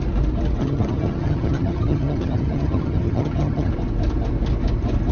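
Caterpillar D6N bulldozer's diesel engine running steadily, heard from inside the cab, with frequent light clicks over it.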